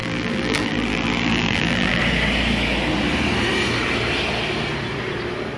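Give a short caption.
A road vehicle passing by.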